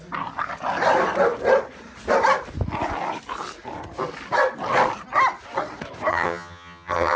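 Rottweiler puppies yipping and barking as they scuffle, short high cries coming two or three a second, with a low thump about three seconds in.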